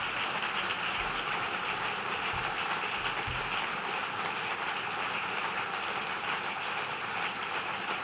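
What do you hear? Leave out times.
Large seated audience applauding: a dense, steady clapping of many hands.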